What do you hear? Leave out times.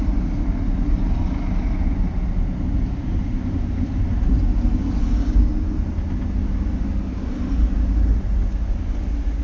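A vehicle's engine and road noise heard from inside the cabin while driving.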